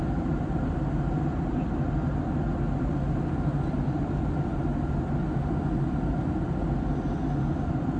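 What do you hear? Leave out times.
Steady cabin noise inside a Boeing 737 airliner in flight: an even, low rumble of the jet engines and rushing air, unchanging throughout.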